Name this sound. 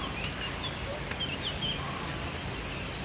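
animal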